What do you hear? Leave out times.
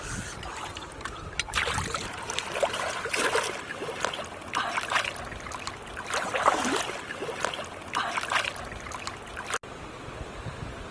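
Water splashing and sloshing in irregular bursts as a person wades through chest-deep floodwater.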